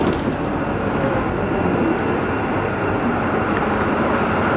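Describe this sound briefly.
Volvo B9 Salf articulated bus under way, heard from inside the passenger cabin: a steady drone of diesel engine and road noise.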